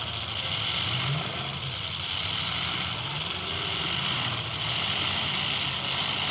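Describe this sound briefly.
Demolition derby cars' engines running and revving in the pit, with voices in the background.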